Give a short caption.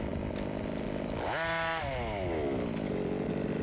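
A small, high-revving engine.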